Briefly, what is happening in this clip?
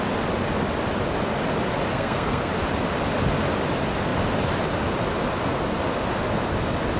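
Steady rushing of ocean surf, waves breaking and washing in an unbroken roar of white noise.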